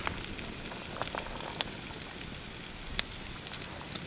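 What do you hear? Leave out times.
Wood campfire crackling: scattered sharp pops over a low steady hiss.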